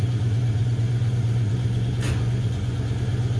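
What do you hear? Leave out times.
Cold start of a 1955 Chevrolet 210's engine: a few light clicks.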